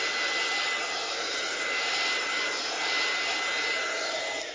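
Craft heat tool blowing steadily, with a thin high whine over its fan noise, drying the paint on a journal page; it winds down and fades out near the end.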